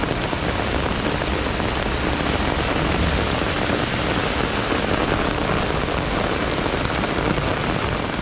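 Heavy rain pouring down on a wet street and pavement: a loud, steady hiss that cuts off abruptly near the end.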